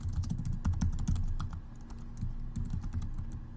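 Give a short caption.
Computer keyboard typing: keys clicking in quick, irregular succession over a steady low hum.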